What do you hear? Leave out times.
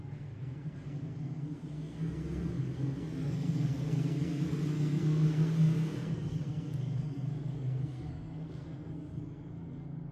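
Motor vehicle engine passing by.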